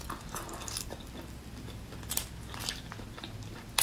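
Raw marinated shrimp peeled by hand close to the microphone: small wet crackles and clicks of the shell coming away from the flesh, with two sharper snaps about two and a half and three seconds in.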